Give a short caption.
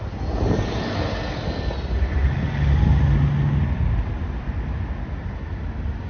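Road traffic with double-decker bus engines running as buses pull away.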